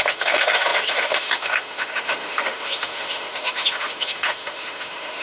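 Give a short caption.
A hand tool scraping and shaving along the edge of a pallet-wood paddle, in runs of quick rasping strokes with brief pauses between them.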